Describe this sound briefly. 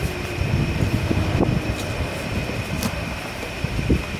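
Low steady rumble.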